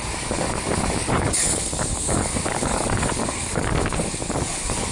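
Rumble of a moving road vehicle, with frequent knocks and clatter and a short sharp hiss a little over a second in.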